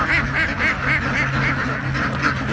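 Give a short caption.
A large flock of domestic ducks quacking on a pond, a dense chorus of overlapping calls that swells louder several times.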